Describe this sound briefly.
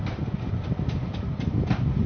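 Fishing boat's engine rumbling steadily, with scattered sharp clicks and knocks as small fish and plastic baskets are handled on the deck.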